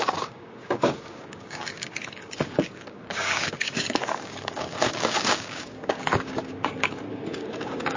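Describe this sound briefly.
A 2012 Bowman Chrome trading-card box being opened and emptied by hand: cardboard and wrapping scraping and rustling, with foil card packs crinkling and clicking as they are handled, in quick irregular bursts.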